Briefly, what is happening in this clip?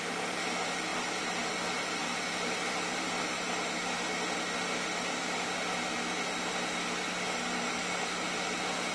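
Ninja countertop blender running on its mix setting, churning thick pound cake batter: a loud, steady motor hum with a high whine.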